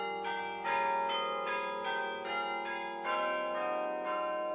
Les Pinces, Pl. de la République, Tourcoing, France - Église St-Christophe - Tourcoing - Carillon
Église St-Christophe - Tourcoing
Carillon
Maître carillonneur : Mr Michel Goddefroy
1 July 2020, 16:00